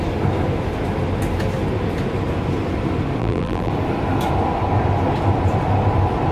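Kinkisharyo P3010 light rail car running along the line, heard from inside: a steady low rumble of wheels on rail with faint scattered clicks. A steadier whine comes in about three and a half seconds in.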